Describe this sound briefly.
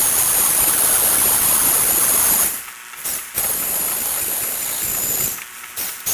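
LEGO Mindstorms NXT servo motors driving plastic gears.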